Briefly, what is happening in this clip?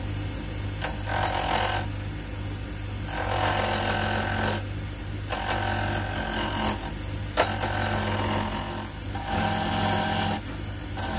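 Draper WTL330A mini wood lathe running steadily while a gouge cuts a maple blank on a faceplate.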